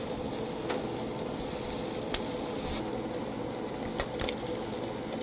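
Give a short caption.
Freshwater eel fillets sizzling on a wire grill rack over the heat, with a steady faint hum underneath. A few sharp clicks come as kitchen scissors snip the eel into pieces.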